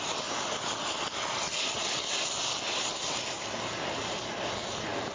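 Anar (flower-pot fountain firework) burning, a loud steady rushing hiss as it sprays a column of sparks.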